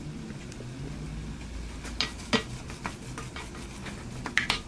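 Wooden spoon stirring ground beef, vegetables and tomato paste frying in an enamelled pot, over a faint steady sizzle. From about two seconds in, the spoon scrapes and knocks against the pot several times.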